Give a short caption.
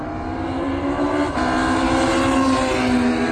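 Racing saloon cars' engines at full throttle, growing louder as they come down the straight.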